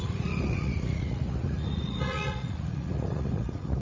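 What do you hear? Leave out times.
Busy street traffic.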